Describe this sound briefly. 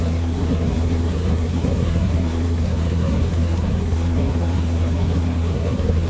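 Light single-engine propeller plane's piston engine running steadily in flight, heard from inside the cabin: a deep, unchanging drone with a hiss of rushing air over it.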